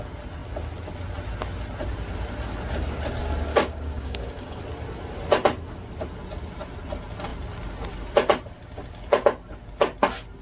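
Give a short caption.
A large kitchen knife chopping conch salad ingredients on a plastic cutting board: irregular sharp knocks of the blade hitting the board, some single and some in quick runs, over a steady low rumble.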